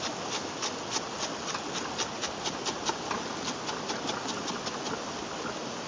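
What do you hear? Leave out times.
Chef's knife chopping fresh parsley and mint on a wooden chopping board.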